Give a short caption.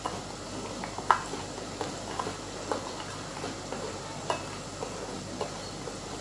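Metal spoon stirring kheer in a stainless steel pot, with faint scrapes and taps.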